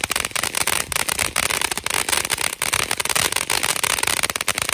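Freedom Fireworks 'Live Wire' fountain firework spraying sparks: a steady hiss packed with rapid crackling pops, cutting off suddenly near the end.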